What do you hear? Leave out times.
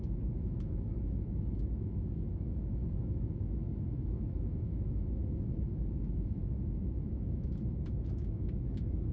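Steady, loud cabin roar of an Airbus A321neo's engines and airflow during the climb after takeoff, heard from inside the cabin.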